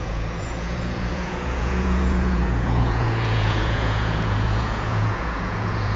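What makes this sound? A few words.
vehicle engine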